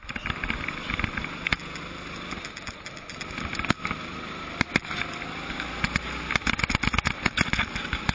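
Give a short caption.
Go-kart driven on track, heard onboard: the kart's motor rising and falling in pitch through the corners under constant wind buffeting and rattling knocks on the microphone.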